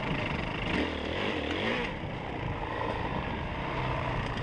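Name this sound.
dirt bike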